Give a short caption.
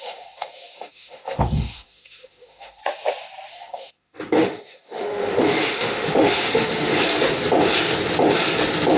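Spin mop and plastic bucket being handled: clatter and knocks of the mop against the bucket.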